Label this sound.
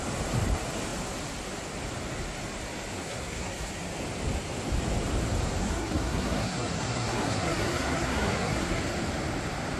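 ocean waves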